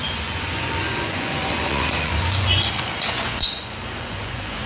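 Light metallic clicks and clinks of engine parts and tools being handled, with one sharp click about three and a half seconds in, over a low steady rumble.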